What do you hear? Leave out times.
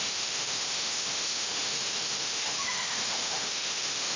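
Heavy rain falling steadily on paving and plants, a dense, even hiss that does not let up.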